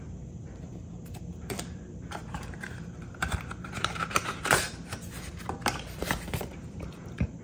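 Hands handling a stiff cardboard game card and a folded paper instruction leaflet on a glass tabletop: a quiet run of light taps, clicks and paper rustles that starts about one and a half seconds in and is busiest in the middle.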